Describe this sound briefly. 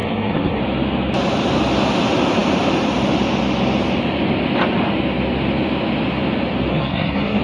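Backhoe loader's diesel engine running steadily under load while its hoe arm digs and scrapes soil, with a few faint clicks.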